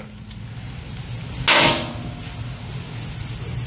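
A single sharp metallic clank about halfway through, with a brief ring after it, as a tool knocks against metal under the car. Otherwise only low, steady background noise.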